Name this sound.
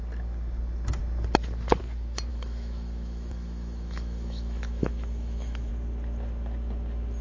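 cat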